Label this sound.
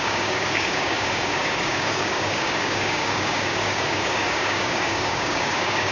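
rushing noise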